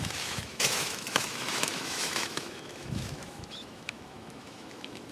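Handling noise as the camera is moved: a low rumble near the start, then rustling and small clicks, and a soft thud about three seconds in. Quieter outdoor background follows.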